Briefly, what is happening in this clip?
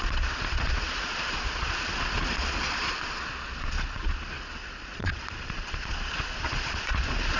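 Rushing whitewater of a river rapid.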